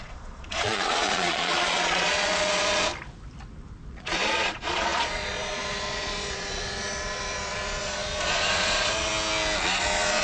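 A toy radio-controlled speedboat's small electric motor whines and its propeller churns the water. The motor starts loud about half a second in, drops out for about a second around three and a half seconds in, then runs on steadily with small dips in pitch.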